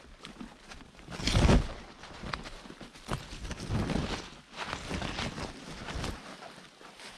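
Footsteps on a woodland trail, crunching and rustling in an uneven rhythm, with a louder thump about one and a half seconds in.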